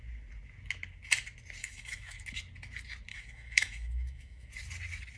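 Light clicks and rustles of a small cardboard lipstick box being opened and handled, with two sharper clicks about a second and a half and three and a half seconds in.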